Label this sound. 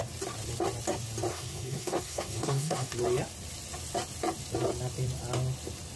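frying pan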